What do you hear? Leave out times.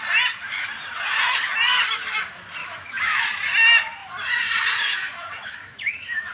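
Many birds calling at once: a dense, unbroken chatter of short rising and falling calls.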